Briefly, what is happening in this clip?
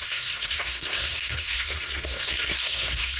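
Breaded chicken pieces sizzling and crackling as they shallow-fry in oil in a stainless steel skillet. Metal tongs click against the pan now and then as the pieces are turned.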